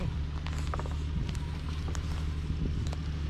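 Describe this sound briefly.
Ford Ranger pickup's engine running steadily at a slow crawl as the truck rolls over a pile of loose boulders, with scattered sharp clicks and knocks from tyres and rocks.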